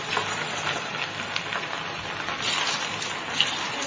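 Batter-coated paneer cubes deep-frying in hot oil in a steel pan: a dense, steady crackling sizzle that swells briefly about two and a half seconds in as more pieces go into the oil.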